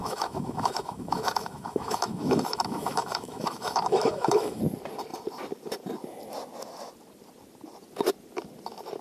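Footsteps crunching and scuffing on a dry dirt and gravel trail while walking downhill, with a few sharp taps. The steps thin out about two-thirds through, then sharp taps return near the end.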